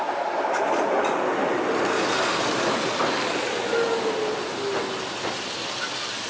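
Electric train running along the track: a steady rail rumble with a few sharp clicks of the wheels over the rails, and a faint tone that slides slowly downward midway.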